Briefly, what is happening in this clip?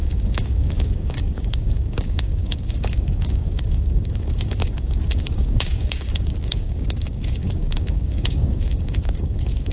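Wood fire crackling in a fireplace: irregular sharp pops and snaps over a steady low rumble, with an occasional brief high chirp.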